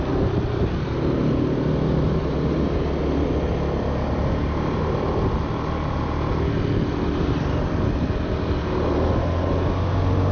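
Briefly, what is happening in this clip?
Honda scooter's engine running as it rides along a road, its pitch rising and falling with the throttle, over steady wind and road noise.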